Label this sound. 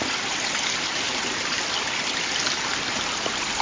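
stream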